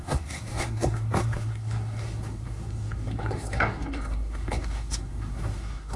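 Domestic cat eating a treat from a ceramic bowl: irregular small clicks and smacks of chewing and licking, over a low steady hum.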